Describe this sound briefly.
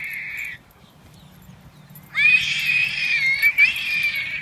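A dog's long, high-pitched squealing cries during rough play, three of them.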